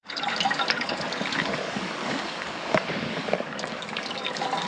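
Water trickling from a hydration bladder's drinking hose into a Jetboil cup, a steady fill with small splashes.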